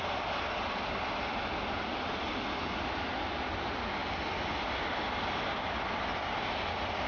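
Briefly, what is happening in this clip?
Airbus A350-900's twin Rolls-Royce Trent XWB turbofans running at taxi power: a steady jet rush with a faint whine, slowly growing louder as the airliner taxis.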